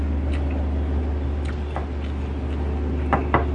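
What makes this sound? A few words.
plate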